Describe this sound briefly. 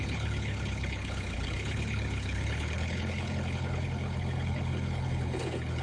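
Propane-fuelled engine of a Cat T40B forklift running, its speed rising and falling as the forklift is driven and manoeuvred.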